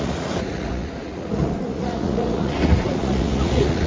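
Surf washing up over the sand, with wind buffeting the microphone.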